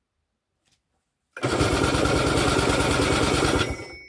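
PD-10 single-cylinder two-stroke starting (pony) engine of a Belarus MTZ-52 tractor, on choke, catches about one and a half seconds in, runs fast and steady for about two seconds, then cuts out suddenly.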